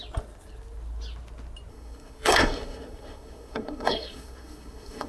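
Pliers and steel drum-brake parts clinking while a shoe hold-down spring and cap are fitted on a rear drum brake: a few light metallic clicks, and one sharp metal clank with a short ring about two and a half seconds in.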